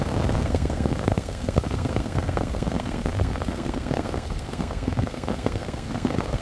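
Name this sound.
rain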